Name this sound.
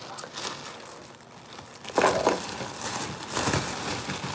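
plastic bag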